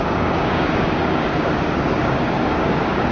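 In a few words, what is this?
jet engine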